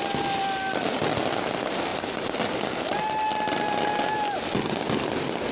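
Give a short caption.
Fireworks going off in a dense run of crackling bangs and pops as aerial shells burst.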